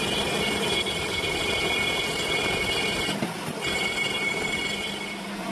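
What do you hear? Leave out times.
Die grinder spinning a long-shank carbide burr inside an aluminium RB26 cylinder head port, porting the metal: a steady high-pitched whine with a few brief dips.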